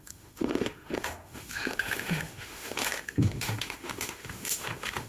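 Plastic snack packet crinkling in a child's hands, with crunching as he chews a piece of the snack. Irregular short crackles throughout.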